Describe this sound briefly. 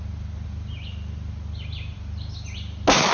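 A single shot from a Makarov 9×18mm semi-automatic pistol.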